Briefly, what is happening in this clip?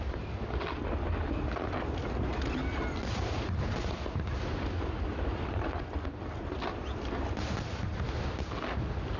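Aerial fireworks display.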